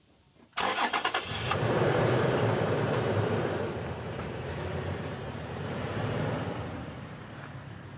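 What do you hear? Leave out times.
A car door shuts.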